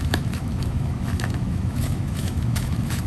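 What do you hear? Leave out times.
Bubble wrap and a plastic bubble mailer being handled, scattered soft rustles and small clicks as a wrapped item is slid into the mailer.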